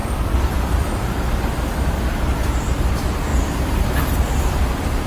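A steady low rumble with a faint hiss over it and no distinct events.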